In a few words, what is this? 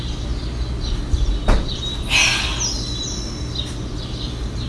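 breathing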